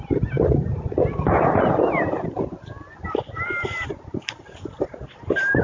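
Fireworks: one sharp bang about one and a half seconds in, followed by a crackling tail, with scattered smaller pops around it.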